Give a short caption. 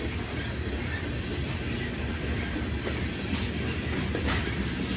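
BNSF grain train of covered hopper cars rolling past close by: a steady low rumble of steel wheels on rail, with brief high wheel squeals and clicks.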